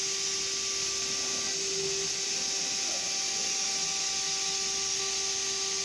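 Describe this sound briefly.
Omni 6090 CNC router spindle milling 18 mm MDF: a steady pitched hum from the spindle over a loud hiss of the bit cutting the board.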